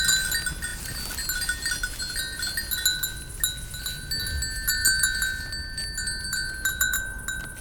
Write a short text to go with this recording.
a herd of curious goats is approaching the recordist, who himself became curious about ringing bells from afar, (Sony PCM D50, Primo EM172)